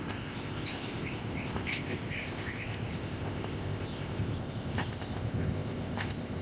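Outdoor background noise with small birds chirping: a few short high chirps early on, then a run of them from about four and a half seconds in. There are also soft footsteps of a person jogging and walking on asphalt.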